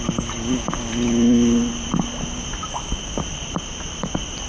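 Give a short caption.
Insects droning steadily, with scattered sharp splashes and knocks as a person wades in a shallow stream working a fishing net in the water.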